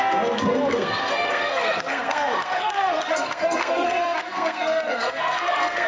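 Overlapping voices: several people talking at once, with crowd chatter.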